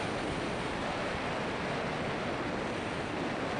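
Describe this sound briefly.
Wind noise from airflow rushing over the microphone of an action camera mounted on an unpowered slope-soaring glider in flight.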